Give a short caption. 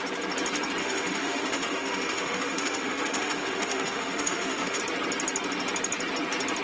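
Archdale vertical milling machine running.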